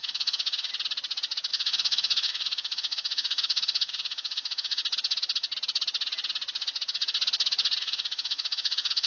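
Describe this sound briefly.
A flock of Eurasian tree sparrows chattering and chirping without pause, a dense flock-call recording used to lure sparrows.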